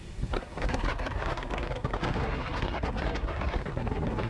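Center-console boat running at speed across open water: heavy wind buffeting the microphone over the rush of water along the hull, with frequent short slaps and splashes.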